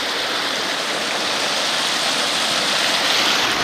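Small creek running: a steady rush of flowing water.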